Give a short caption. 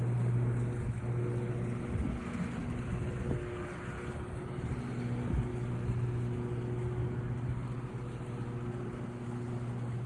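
Lawn mower engine running steadily while mowing a leaf-covered lawn, a constant low hum with overtones that fade in and out.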